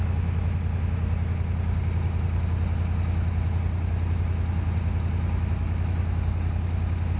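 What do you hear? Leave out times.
1982 Corvette's carbureted 350 V8 idling steadily, with a deep, even low hum.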